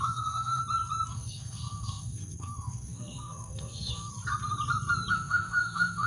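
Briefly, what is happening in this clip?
Male zebra dove cooing, the call a male uses to challenge rivals. It gives repeated phrases of quick staccato notes.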